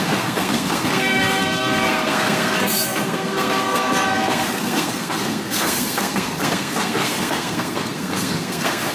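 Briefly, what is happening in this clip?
Freight train of hopper cars rolling past, with steady wheel noise and the clatter of wheels over rail joints.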